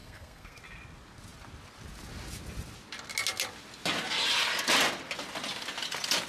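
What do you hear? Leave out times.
Camp cookware and utensils clinking and clattering in irregular knocks, with a few louder, busier stretches of handling noise.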